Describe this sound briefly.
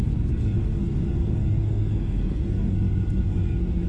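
Cabin noise of a Boeing 737-800 taxiing after landing: a steady low rumble from its CFM56 engines at idle and wheels on the pavement, with a thin steady whine above it.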